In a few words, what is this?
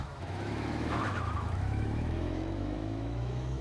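car engine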